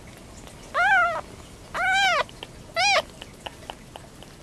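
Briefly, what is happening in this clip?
About-week-old kittens mewing.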